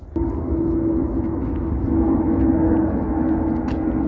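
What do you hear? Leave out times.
Wall-mounted evaporative cooler's fan and motor running.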